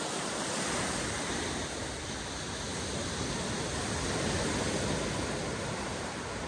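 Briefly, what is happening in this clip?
Small sea waves breaking and washing up a sandy beach.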